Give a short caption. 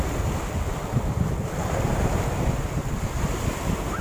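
Wind buffeting the microphone, a steady low rumble, over small waves washing onto the shore.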